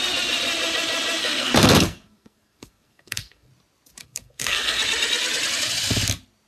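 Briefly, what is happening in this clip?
Makita cordless impact driver on its low power setting driving a screw into a wooden board.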